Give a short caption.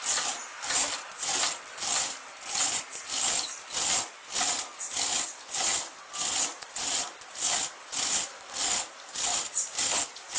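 Manual chain hoist being worked hand over hand to lower a hanging load.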